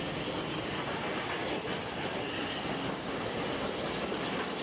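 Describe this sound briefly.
Bulleid Battle of Britain class steam locomotive 34070 Manston and its coaches running into a station.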